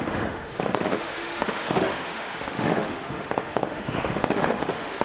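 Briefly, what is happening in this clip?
Fireworks display going off in a continuous barrage.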